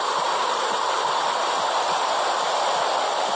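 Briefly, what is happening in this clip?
Steady womb-sound whoosh for soothing babies: an even rushing hiss with no heartbeat or other beat in it.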